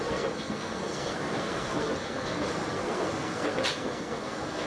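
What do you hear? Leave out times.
Running sound of an Eizan Electric Railway electric car with nose-suspended traction motors, heard on board.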